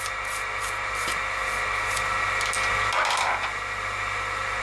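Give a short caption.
Milling machine running with a steady whine of several fixed pitches.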